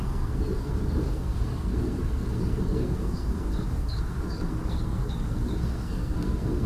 tree crown poems, Piramida - sun eclipse, spring equinox, bird few branches above me
Maribor, Slovenia, 20 March 2015, 10:02